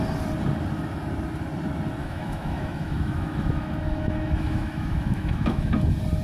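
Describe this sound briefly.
Kobelco 220 hydraulic excavator running steadily while digging and dumping earth, with a faint steady whine over the diesel.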